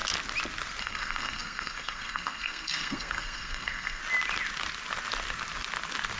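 Rain falling on the dam's surface, a fine hiss of many small drops, with a few short bird chirps. A single sharp click comes about a quarter-second in.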